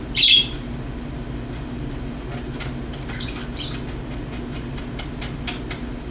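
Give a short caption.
Birds chirping.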